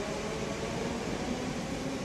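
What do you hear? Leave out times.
Steady hum and rumble inside a Moskva-2020 metro train standing at a platform with its doors open, with the running noise of its ventilation and equipment and a faint steady tone.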